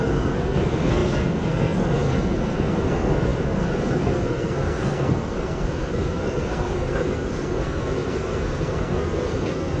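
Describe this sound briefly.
An R62A subway train running along the track, heard from inside the front car: a steady, loud rumble of wheels on rail, with a few faint clicks from rail joints.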